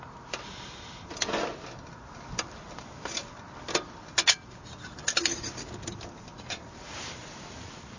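Small hard objects being handled: a string of irregular sharp clinks and taps, a few of them ringing briefly, loudest in the middle.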